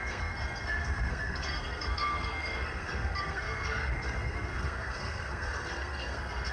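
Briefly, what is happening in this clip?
Several bells ringing irregularly, many high overlapping tones, over a low steady rumble.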